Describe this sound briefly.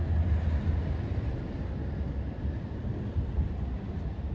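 A train passing, a steady low noise with no change in it.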